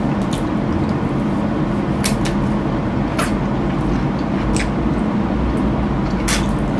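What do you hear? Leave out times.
Close-up eating sounds: wet chewing, sucking and lip smacks on soft braised adobo chicken feet, with many short scattered wet clicks over a steady low hum.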